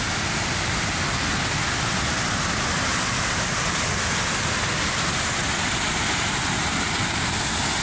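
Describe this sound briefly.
Waterfall rushing: a steady wash of falling water that grows gradually louder over the stretch.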